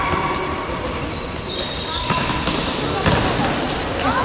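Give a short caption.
Futsal game on an indoor court: players shouting and calling to each other, with the ball thudding off feet and bouncing on the hard floor, echoing around a large sports hall.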